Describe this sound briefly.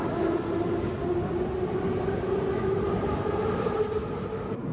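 Metro train accelerating: its traction motors whine steadily higher in pitch over the rumble of the wheels.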